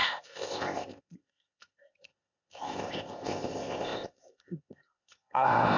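People biting and chewing juicy watermelon slices close to the microphone, heard as three bursts of wet crunching and slurping, the loudest near the end.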